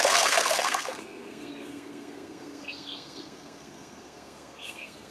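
Small woodland stream rushing and trickling, which cuts off abruptly about a second in. Quiet forest ambience follows, with a few faint bird chirps and a faint steady low hum.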